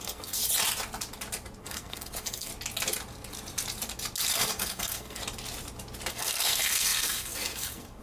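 Foil wrapper of a Magic: The Gathering collector booster pack crinkling and tearing as it is opened by hand. There are three main bursts, the longest about two-thirds of the way in, with light rustling between.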